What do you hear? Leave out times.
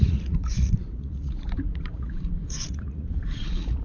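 Wind rumbling on the microphone and water lapping at a small boat's hull.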